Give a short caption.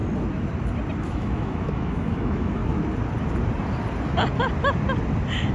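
Steady low rumble of wind on the microphone.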